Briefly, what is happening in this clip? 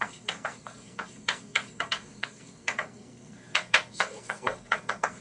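Chalk writing on a chalkboard.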